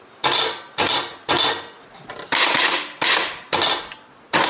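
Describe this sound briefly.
Soundtrack of a dance film.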